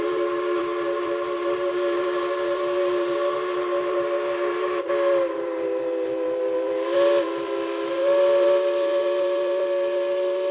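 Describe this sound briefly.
Steam locomotive chime whistle sounding one long blast of several notes at once.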